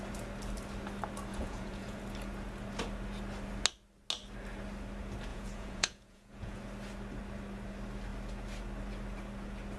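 Silicone spatula scraping thick soap paste off a metal spoon into a crock pot: soft squishing with light clicks of the utensils, and two sharp taps about four and six seconds in. A steady low hum runs underneath.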